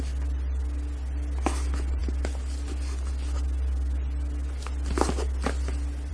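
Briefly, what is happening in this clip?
Light handling noise of a Blu-ray box set being turned over in the hands: a few soft taps and rubs scattered through, over a steady low electrical hum.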